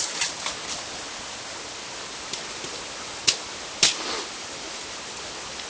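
A machete blade striking a bamboo stalk as it is split: a quick run of sharp knocks at the start, then two louder cracks about three and a half and four seconds in. A steady rush of stream water runs underneath.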